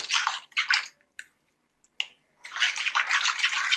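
Metal spoon beating thin gram-flour batter in a steel bowl: wet, sloshing strokes, a few short ones at first, then fast continuous beating near the end.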